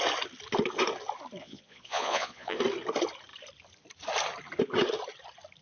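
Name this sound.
water splash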